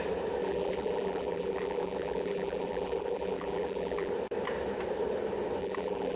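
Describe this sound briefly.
Packing tape pulled off a handheld tape dispenser and laid onto an aluminium intercooler core: repeated short rips and taps over a steady hum.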